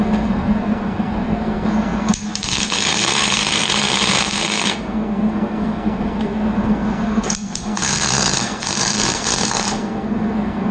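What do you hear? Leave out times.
Wire-feed (MIG) welder arc running as a steel tab is welded onto an angle-iron bracket, over a steady low hum.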